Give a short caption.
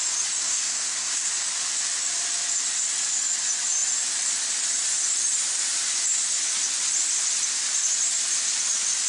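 Märklin H0 model trains running on metal M-track: a steady whirring, rattling rolling noise of wheels and motors.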